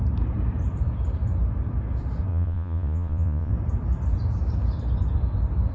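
Outdoor ambience at a pond: a steady low rumble with a few faint, short high chirps from small birds scattered through it.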